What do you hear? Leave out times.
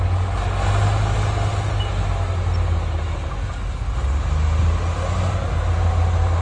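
Komatsu crawler bulldozer's diesel engine working under load while pushing soil.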